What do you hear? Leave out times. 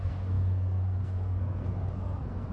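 A steady low hum of a running motor, over an even wash of noise.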